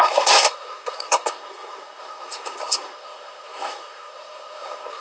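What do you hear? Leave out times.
Scattered short scrapes and knocks of hand tools working on a drywall ceiling.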